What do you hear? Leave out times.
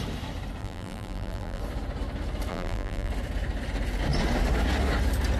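Eicher 380 tractor's diesel engine running while its hydraulic tipping trolley dumps a load of soil.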